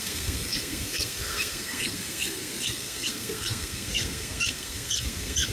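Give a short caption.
Red-whiskered bulbul nestlings begging.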